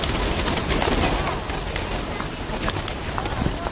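A large flock of feral pigeons, with many wings flapping as birds take off and land, heard as a stream of sharp clicks over a noisy hiss that slowly gets quieter.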